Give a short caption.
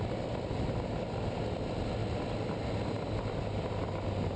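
2009 BMW R1200GS boxer twin running at road speed, with wind noise and the rattle of a broken camera mount.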